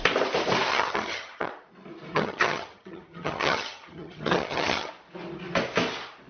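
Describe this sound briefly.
Old sheet flooring being torn up off wooden floorboards with a pry bar.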